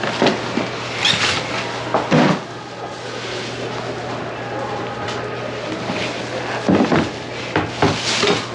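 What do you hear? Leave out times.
Cardboard shoe boxes and sneakers being handled on a shop counter: a series of sharp knocks and thumps as boxes are closed, moved and stacked.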